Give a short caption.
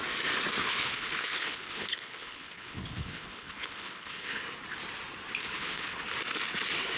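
Dry grass and leaves rustling and crackling in irregular bursts as a hand pushes through them and handles a knife while picking mushrooms.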